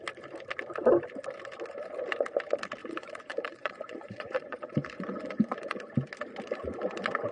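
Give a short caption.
Underwater ambience picked up by a camera submerged over a coral reef: a constant crackle of faint clicks over a steady low drone.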